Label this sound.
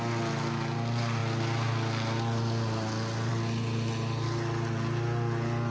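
lawn mower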